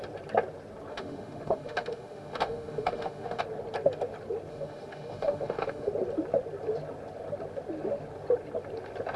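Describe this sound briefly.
Underwater hockey heard through an underwater camera: a steady, muffled underwater rush with frequent, irregular sharp clicks and knocks from the play on the pool floor.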